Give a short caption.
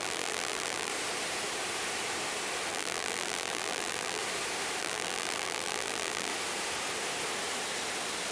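Mekong River rapids at Tad Somphamit: whitewater rushing through narrow rocky channels, a loud, steady, unbroken roar of water.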